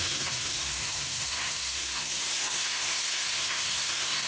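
Raw pork pieces frying in hot oil with sautéed onions and garlic in a wok, sizzling steadily, with a few clicks and scrapes of the spatula against the pan as it is stirred.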